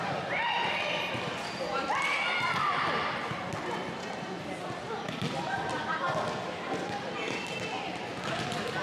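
Gym noise: girls' voices calling out, with scattered sharp thuds of volleyballs bouncing on the hardwood floor, most of them in the second half.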